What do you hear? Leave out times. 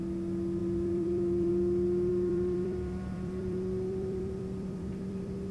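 ERJ-135's rear-mounted Rolls-Royce AE 3007 turbofan spooling up during engine start, heard from inside the cabin.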